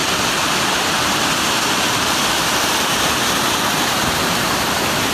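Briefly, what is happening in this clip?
Ocean surf washing in on a sandy beach.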